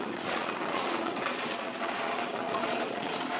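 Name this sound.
power tool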